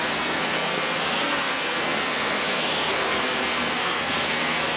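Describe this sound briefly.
Steady, even rushing hiss of background noise with no distinct events.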